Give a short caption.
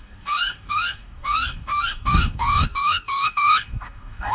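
Young butcherbird begging.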